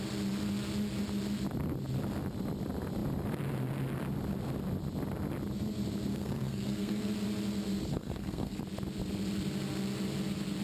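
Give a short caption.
Gaui 330X-S quadcopter's electric motors and propellers running with a steady hum, heard from the GoPro on board; the pitch shifts a few times, with a rushing noise of air over the microphone.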